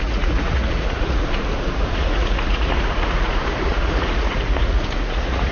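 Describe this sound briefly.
Bicycle tyres rolling downhill over loose gravel and rock: a steady crunching rattle with many small clicks, over a low rumble of wind on the microphone.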